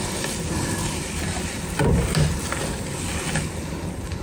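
Two light clicks of a metal mesh skimmer knocking against the pot while foam is skimmed off boiling broth, about half a second apart, over a faint steady background.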